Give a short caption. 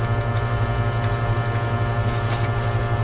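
A steady mechanical hum runs throughout, with a few light clinks.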